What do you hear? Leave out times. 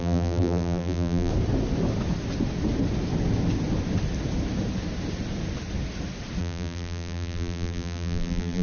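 Rolling thunder.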